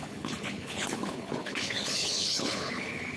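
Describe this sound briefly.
A tennis rally on a hard court: sharp hits of racket strings on the ball and ball bounces, irregularly spaced, with a few short high squeaks.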